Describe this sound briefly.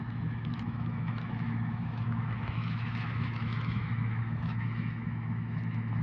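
John Deere 5050D tractor's three-cylinder diesel running steadily under load while driving a Raja straw reaper through wheat stubble.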